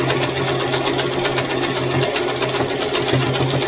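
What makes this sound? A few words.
sewing machine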